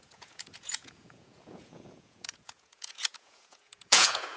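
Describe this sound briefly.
Shotgun fired over and over at flying doves.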